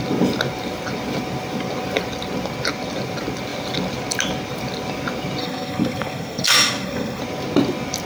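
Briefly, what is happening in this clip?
Close-up chewing and biting of a rolled flatbread, soft wet mouth sounds with many small clicks. A few sharp knocks stand out.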